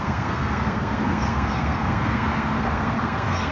berlin wall of sound, former deathstrip, mauerweg at harbour britz-ost, 07.09.2009
Germany